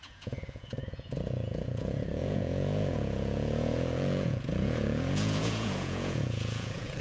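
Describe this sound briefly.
Eagle Rush 250 quad's engine revving up and down repeatedly under the throttle.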